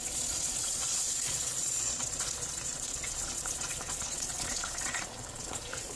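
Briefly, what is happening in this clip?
A pot of broth simmering faintly as soaked basmati rice is tipped in from a bowl and stirred with a wooden spoon.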